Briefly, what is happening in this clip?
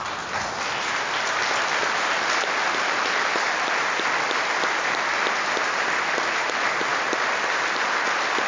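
A large crowd giving a standing ovation.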